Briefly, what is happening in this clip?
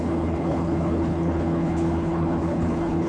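Boeing 737-800 cabin noise in flight: the steady drone of the CFM56 turbofans and the airflow past the fuselage. It is a loud, unbroken low hum with a few held tones and a faint high whine over it.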